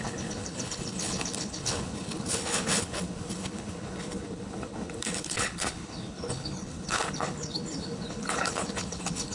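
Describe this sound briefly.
Pre-cut pieces being pushed out of a cardboard 3D puzzle sheet with a wooden toothpick: an irregular series of sharp snaps and small tearing sounds as the pieces break free.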